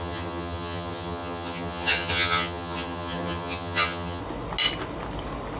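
A metal spoon clinking against a ceramic bowl of oats: after a quiet start, about four short, sharp clinks between about one and a half and four and a half seconds in, the last the loudest.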